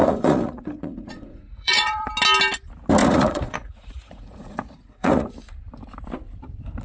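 Heavy thuds: about four knocks spread unevenly over several seconds, two close together at the start and the first the loudest, with two short pitched sounds about one and a half seconds in.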